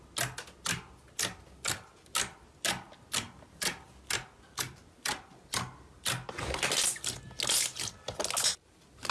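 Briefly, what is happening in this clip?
Slime being worked by hand.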